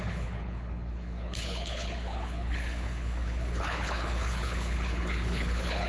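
Ice hockey game sounds in a rink: a steady low hum, a single sharp crack about a second in, and from a little past the middle a rising scraping wash of play on the ice.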